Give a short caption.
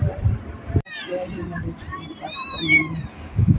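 Young kittens mewing with many short, thin, high-pitched cries, one after another.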